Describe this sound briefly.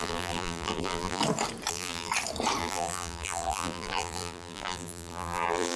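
Close-miked mukbang eating sounds: chewing and crunching fried food and tteokbokki, with chopsticks and a ladle clinking against the bowls and sauce dripping.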